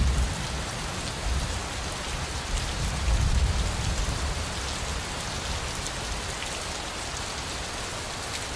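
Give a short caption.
Steady rain falling, an even hiss throughout, with low rolls of thunder.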